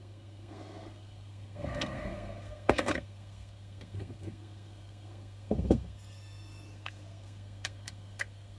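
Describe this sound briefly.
Scattered clicks and knocks of metal and plastic parts and tools being handled while a Makita 9237CB polisher is taken apart, with a few sharper knocks among them.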